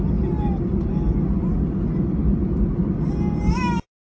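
Steady low cabin rumble of an Airbus A320 airliner taxiing on the ground after landing, heard from a window seat over the wing, with faint voices in the cabin and a brief high rising voice near the end.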